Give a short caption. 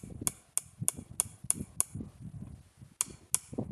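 A steel hammer driving a nail into a log crossbar.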